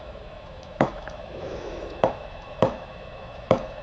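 Stylus tip tapping on a touchscreen while handwriting: five sharp, short clicks at irregular intervals of roughly a second, over faint room hiss.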